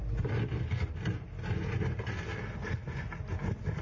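Hitachi Zaxis 135US excavator's engine running while its bucket digs into a pile of rubble, with stones scraping and clattering irregularly against the steel bucket from shortly after the start.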